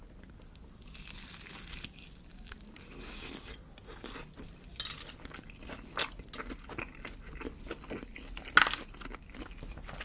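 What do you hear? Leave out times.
Close-up crunching, biting and chewing of crispy BBQ Golden Olive fried chicken breast, the fried coating crackling as the piece is torn apart by hand and eaten.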